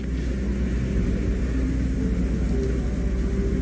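Steady background noise of an old sermon recording in a pause between sentences: an even hiss with a low hum underneath and no speech.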